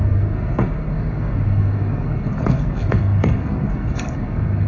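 A small yellow songbird tapping its bill against window glass: about seven sharp, irregular taps, several in quick succession around the middle, over a low steady hum.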